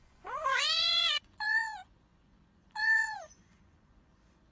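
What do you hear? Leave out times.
Domestic cat meowing over and over.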